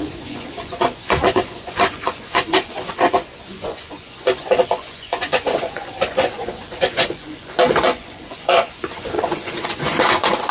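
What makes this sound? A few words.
knife on bamboo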